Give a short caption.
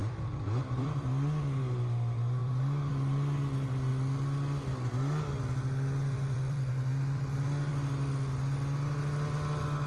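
Polaris snowmobile engine running at steady high revs as the sled rides through snow.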